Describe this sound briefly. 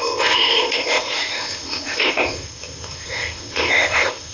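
Metal kitchen utensils clinking and scraping on a frying pan, with a few sharp clinks among softer scraping.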